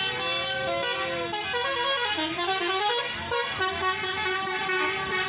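Basuri telolet horn on a tour bus playing a tune: several horn trumpets sound together in held notes that step up and down, with a run of notes going down and back up about halfway through.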